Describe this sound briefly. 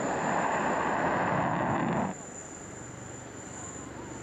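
Fighter jets flying display passes.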